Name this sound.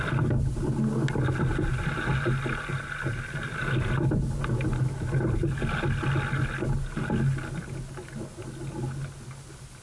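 rowing boat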